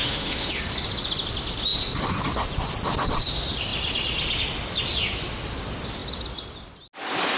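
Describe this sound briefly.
Small birds singing and chirping over the steady rush of a woodland stream. The background changes abruptly several times as separate outdoor recordings follow one another.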